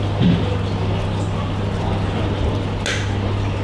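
A single sharp click about three seconds in, from coral frags and tools being handled on the worktable, over a steady low hum.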